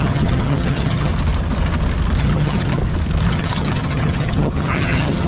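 A fishing boat's engine running at a steady drone under a constant hiss of water spray and wind.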